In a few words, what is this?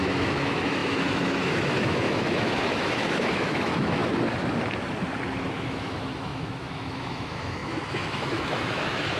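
sea waves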